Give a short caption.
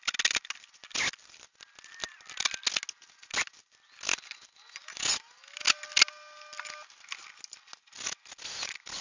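Plastic hubcaps being handled and knocked about on a workbench: a steady patter of clicks and clacks.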